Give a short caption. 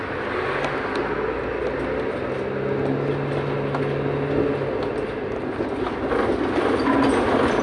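Mercedes-Benz Citaro O530 FL city bus under way, heard from inside the cabin.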